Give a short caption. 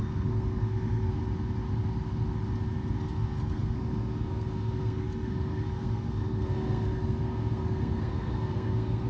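Cabin noise of a Boeing 737-800 climbing after takeoff: its CFM56 engines make a steady low rumble, with a constant hum and fainter higher tones over it.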